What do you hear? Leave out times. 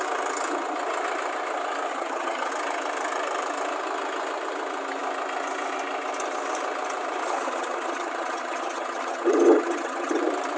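Tractor diesel engine running steadily.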